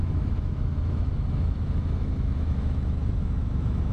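Motorcycle riding at a steady speed on a wet road: an even rush of wind and tyre noise over a low engine rumble, with no change in pace.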